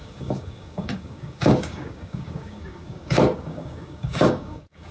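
Kitchen knife cutting through carrot pieces and knocking on a plastic cutting board: three sharp knocks, with a few fainter taps around them.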